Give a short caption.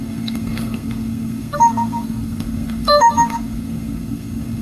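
LG Helix MT310 flip phone's keypad beeping as its menu buttons are pressed: about twenty short, single beeps, mostly at one pitch with a few at another, over a steady low hum.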